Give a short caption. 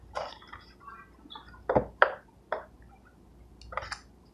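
Scissors cutting the tape on a cardboard toy box while the box is handled: scattered short snips, scrapes and rustles with pauses between them.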